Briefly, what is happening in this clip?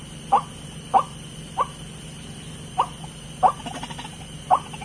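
White-breasted waterhen calls played as a trapping lure.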